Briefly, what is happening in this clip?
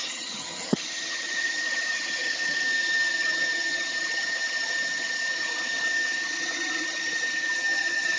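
Compact trim router running with a steady high-pitched whine as its bit carves a decorative groove into a wooden board.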